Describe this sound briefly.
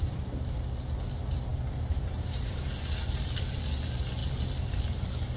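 Andouille sausage sizzling as it browns in butter in a pan.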